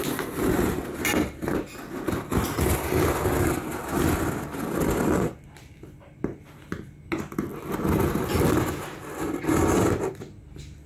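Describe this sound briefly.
Plastic stretch wrap on a cardboard TV box being slit with a box cutter and pulled away, crinkling and tearing with a few sharp clicks.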